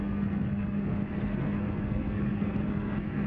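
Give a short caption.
Motorcycle engine running steadily at highway cruising speed over wind rush.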